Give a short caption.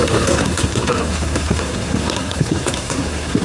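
Hoofbeats of a horse cantering on a sand arena: a run of dull, uneven thuds and knocks.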